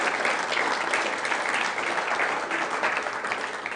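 Audience applauding in a lecture hall at the close of a talk, the clapping tapering off near the end.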